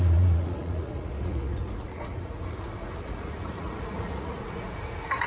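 A small brush spreading oil around the cups of a metal muffin tin: faint brushing over a steady low hum, with two quick clicks near the end as it knocks against the tin.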